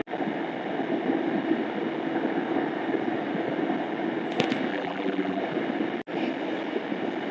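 Steady low rumbling cabin noise inside a stationary vehicle, with a faint even hum running through it. The sound cuts out for an instant twice, once just after the start and once about six seconds in.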